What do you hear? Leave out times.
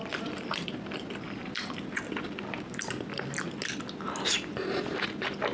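A person chewing food close to the microphone, with many irregular crisp mouth clicks and crunches.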